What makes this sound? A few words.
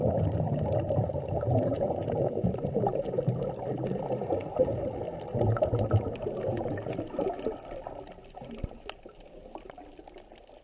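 underwater water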